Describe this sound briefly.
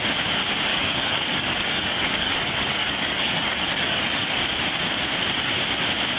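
Waterfall and fast-flowing stream water rushing over rocks: a loud, steady rush.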